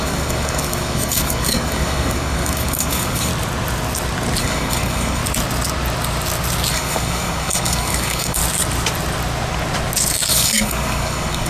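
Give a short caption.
Dexter 8-inch wide fillet knife slicing a mahi mahi fillet off along the backbone: faint scraping and small clicks, with one sharper click late on, over a steady low hum.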